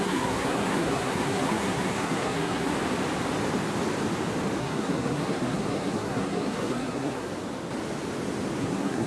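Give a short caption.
Ocean surf breaking and washing up a sandy beach.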